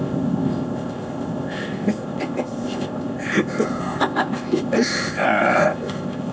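Soft chuckling and laughter, with short breathy vocal sounds, over a steady low hum.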